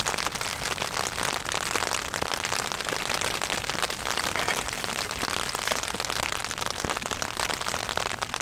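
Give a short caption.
Steady rain pattering on the fabric of a Tarptent Scarp 1 tent, a dense patter of many small drops.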